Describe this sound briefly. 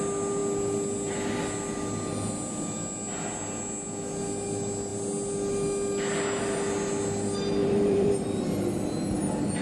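Automatic tool-change CNC wood router at work: its 9 kW spindle and machine drives give a steady whine and hum, with a few short rasping bursts as the router bit cuts into the wood panel.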